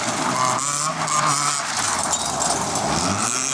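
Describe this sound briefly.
A FSO Polonez Caro rally car's engine revving hard through several passes, its note climbing and dropping over and over as it accelerates, shifts gear and slows for corners.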